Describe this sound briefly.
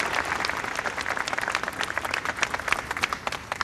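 Crowd applauding.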